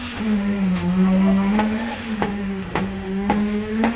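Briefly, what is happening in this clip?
Concrete pump and poker vibrator running during a slab pour: a steady machine hum that sags in pitch now and then.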